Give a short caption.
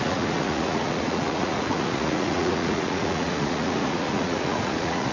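Steady rushing of white water, an even roar with no breaks.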